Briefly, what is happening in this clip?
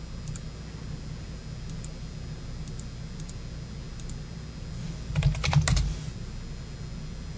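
Computer keyboard keystrokes during drafting work.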